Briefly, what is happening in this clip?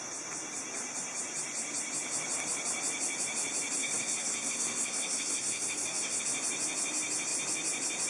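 Cicadas singing.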